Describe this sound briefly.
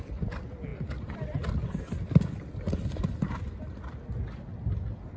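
Horses cantering on a sand arena, a continual run of dull hoofbeat thuds.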